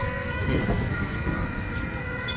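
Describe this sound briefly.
Loaded coal train's gondola cars rolling past close by: a heavy steady rumble of steel wheels on rail, with wheel flanges squealing in several steady high-pitched tones and a few louder knocks from the cars.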